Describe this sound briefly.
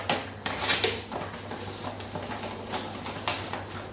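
Scissors snipping open a plastic stand-up pouch of dishwasher capsules.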